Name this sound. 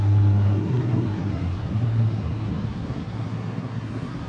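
vehicle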